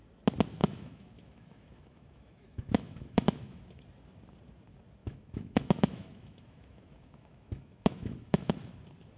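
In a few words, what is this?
fireworks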